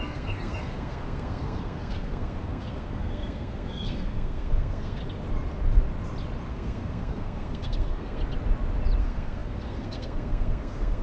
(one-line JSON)
{"title": "Bowen Ave, Auckland 1010", "date": "2010-09-30 14:37:00", "description": "Birds birds birds...", "latitude": "-36.85", "longitude": "174.77", "altitude": "1", "timezone": "Pacific/Auckland"}